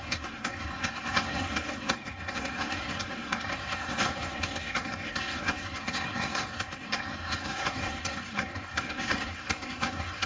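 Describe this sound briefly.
Battery-powered puppy race toy running.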